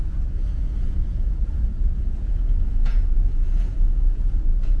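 Steady low rumble of a ferry under way, its engines and hull droning through the ship, with a couple of faint ticks about three and five seconds in.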